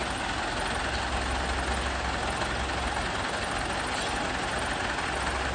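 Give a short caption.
Hindustan tractor's diesel engine idling steadily with a deep, even low throb.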